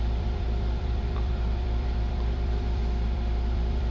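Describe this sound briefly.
Steady low mechanical hum of room machinery, like a fan or air conditioner, with a few faint clicks.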